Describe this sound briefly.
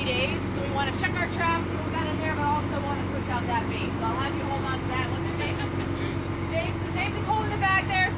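Lobster boat's engine running steadily under a person talking.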